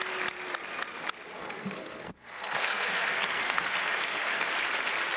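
Audience applauding, with sharp single claps standing out at first; the sound drops out abruptly for a moment about two seconds in, then dense, even applause resumes.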